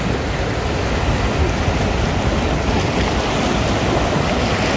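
Sea surf washing and breaking against shoreline rocks, a steady rush of water, with a low rumble of wind on the microphone.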